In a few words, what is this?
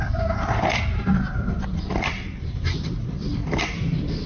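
marbles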